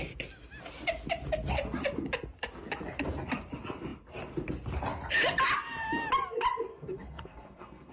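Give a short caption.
A dog barking and yelping in bursts, with scuffling knocks in between.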